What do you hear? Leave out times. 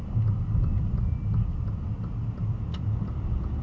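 Car pulling away from a standstill and driving on a wet road, heard from inside the car.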